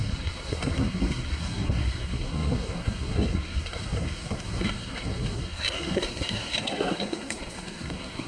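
Wind buffeting the microphone over the rumble of a mountain bike rolling along a dirt forest trail, with a few sharp rattling clicks near the end.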